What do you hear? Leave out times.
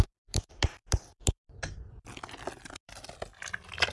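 Wooden meat mallet pounding raw meat on a wooden cutting board.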